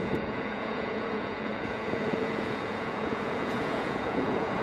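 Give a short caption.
Empty coal train rolling past steadily: a long line of empty coal wagons running over the rails behind two diesel locomotives drawing away.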